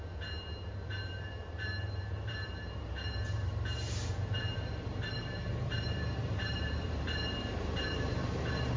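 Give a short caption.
MBTA commuter train led by HSP46 diesel locomotive 2033 pulling into the station. The engine's rumble grows louder as the locomotive draws near and passes close.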